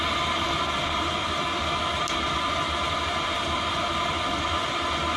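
A 12V all-in-one Chinese diesel air heater running steadily in its low "purring away" setting, its blower fan and burner giving a constant whirring hum. One short click sounds about two seconds in.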